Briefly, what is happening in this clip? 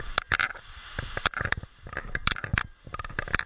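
Handling noise on a carried camera: irregular sharp clicks and knocks with rustling in between.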